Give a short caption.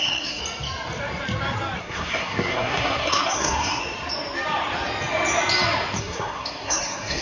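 Basketball dribbled on a hardwood gym floor during play, with spectators talking close to the microphone, echoing in a large gymnasium.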